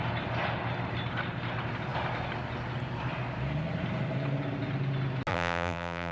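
Diesel engine of heavy demolition machinery running steadily and revving up briefly about three and a half seconds in. The sound breaks off abruptly for an instant about five seconds in, then the engine runs on with a harsher, noisier tone.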